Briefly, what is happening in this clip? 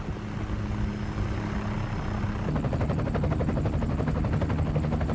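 Helicopter noise recorded aboard during an aerial overflight: a steady rushing noise with a low hum.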